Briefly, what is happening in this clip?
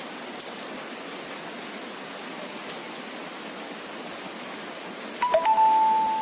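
Steady rain falling.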